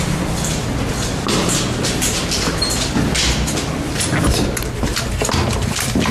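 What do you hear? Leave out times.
Basset hound walking on a hard tiled hallway floor.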